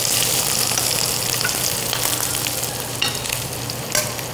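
Shrimp sizzling in hot olive oil and butter in a stainless steel sauté pan, browning. Metal tongs clicking against the pan a few times as the shrimp are turned.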